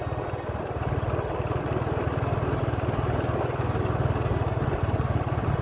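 Small motorbike engine running steadily at low road speed, a fast even throb, with a rush of wind and road noise over it.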